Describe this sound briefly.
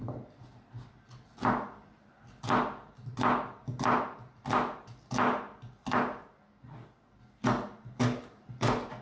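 Kitchen knife chopping an onion on a plastic cutting board.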